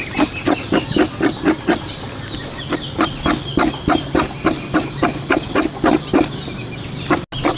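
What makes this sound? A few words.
knife scraping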